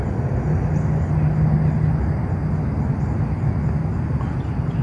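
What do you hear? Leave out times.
Steady outdoor ambience: an even rushing noise with a low steady hum beneath it and a faint high insect drone with soft regular ticks.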